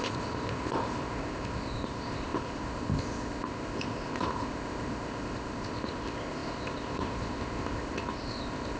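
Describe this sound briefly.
Tennis balls struck with a racket and bouncing on a hard court.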